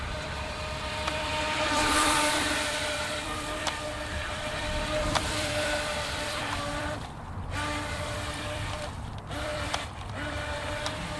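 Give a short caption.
Electric motor of an NQD Tear Into RC jet boat, overdriven on a 3S LiPo, running at a steady high-pitched whine as the boat speeds across the water.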